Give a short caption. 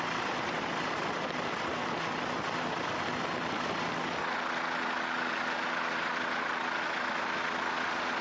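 Steady helicopter engine and rotor noise with a constant low hum.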